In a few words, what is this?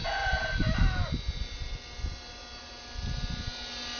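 model helicopter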